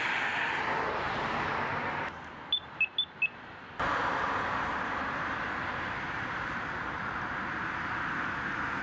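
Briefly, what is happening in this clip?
Street traffic.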